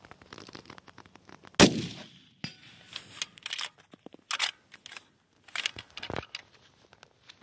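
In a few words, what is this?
rifle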